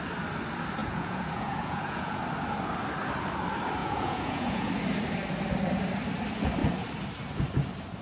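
A car driving past on a rain-wet road, its tyre hiss swelling and then dropping in pitch as it goes by. A few footsteps thump on the wet pavement near the end.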